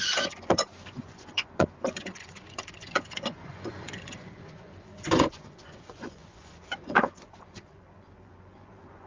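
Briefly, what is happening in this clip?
Fork beating an egg in a ceramic plate.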